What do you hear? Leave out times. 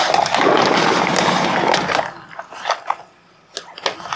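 A car tyre crushing plastic cola bottles with balloons fitted on their necks: several bouts of crackling and crunching plastic with sharp snaps.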